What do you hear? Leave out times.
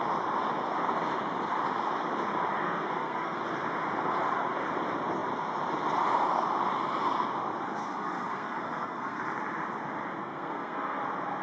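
Boeing 777F freighter's GE90 turbofan engines giving a steady jet roar as the aircraft comes in to land and touches down.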